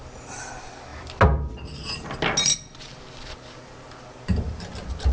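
Steel steering linkage of a 1977 Chevy C10 (tie rods and drag link) clanking and clinking as it is worked loose and lowered off the pitman arm, with a few sharp metal knocks.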